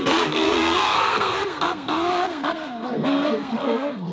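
Dirt bike engine revving hard under load on a steep dirt hill climb, its pitch rising and falling again and again as the throttle is worked, with a few short sharp cracks.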